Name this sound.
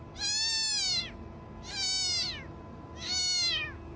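cat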